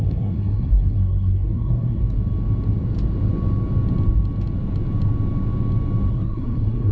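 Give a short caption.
Boeing 737 MAX 8's CFM LEAP-1B engines at takeoff thrust, heard from inside the cabin: a steady deep rumble with a steady high whine.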